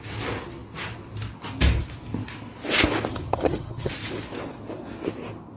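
Footsteps with irregular rustling and clicking from a handheld phone being carried and handled while walking, with a dull thump about two seconds in and a cluster of sharper clicks about three seconds in.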